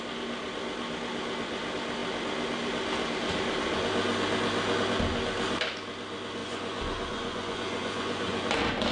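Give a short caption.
WMF Küchenminis food dehydrator running.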